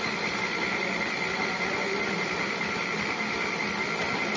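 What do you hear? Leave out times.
The engine-driven winch of a well-digging hoist running steadily, with a constant high-pitched squeal over the engine noise.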